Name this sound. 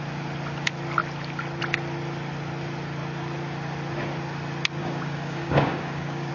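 engine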